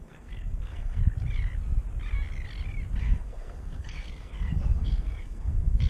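Wind buffeting the microphone, with a low rumble that grows loudest near the end, over birds calling over and over.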